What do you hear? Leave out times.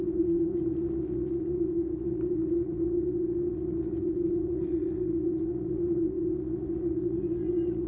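Cabin noise of an Airbus A330-300 taxiing on its GE CF6-80E1 engines at idle: a loud, steady drone with one strong held tone over a rumble.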